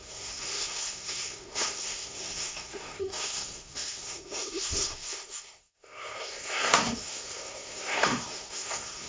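Thin plastic disposable gloves crinkling and rustling as they are handled and pulled onto the hands. The sound cuts out briefly about halfway through.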